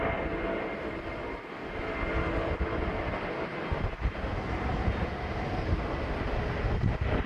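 Jet engines of a Boeing 767 running at high power as the airliner rolls down the runway. A steady heavy rumble with a thin high whine over it.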